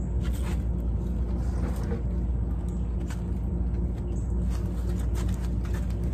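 Cloth rustling and small knocks and clicks of beekeeping gloves being pulled off and a bee smoker being picked up, over a steady low hum; the sound gets louder near the end.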